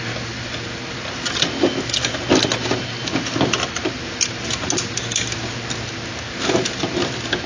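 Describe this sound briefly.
Plastic housing parts and wire-harness connectors of a bill validator handled by hand: scattered light clicks and taps.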